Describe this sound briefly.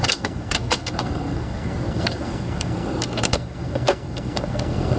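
Irregular sharp metallic clicks and clinks of a 7/16-inch socket wrench fitting onto and turning a steel nut on a bolt in an aluminium frame, some clicks in quick runs.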